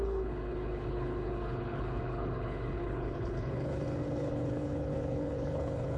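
Outboard motor of an F1 tunnel-hull race boat running loud and steady on the water. Its pitch changes about three and a half seconds in.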